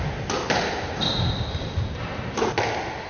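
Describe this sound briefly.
Squash ball being struck by rackets and hitting the court walls during a rally.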